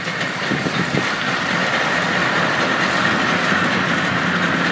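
Mercury-built 40 hp two-cylinder two-stroke outboard motor running steadily in reverse gear, shortly after a cold start.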